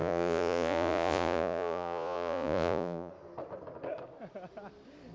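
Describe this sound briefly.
A red Audi RS3 sedan's turbocharged five-cylinder accelerates hard away.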